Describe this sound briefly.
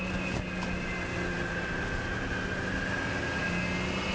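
Military vehicle engines running, a low drone under a steady high-pitched whine.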